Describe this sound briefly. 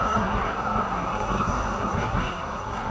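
Tram running on its rails with a steady rumble of wheels and running gear.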